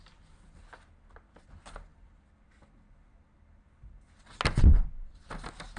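Handling noise at a lectern: faint clicks and rustles, then a loud, deep thump nearly four and a half seconds in, followed by more rustling.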